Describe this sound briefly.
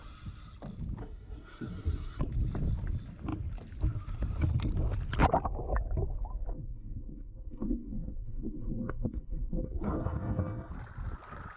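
Wind buffeting the microphone and water slapping a small boat's hull while a barracuda is fought on rod and reel.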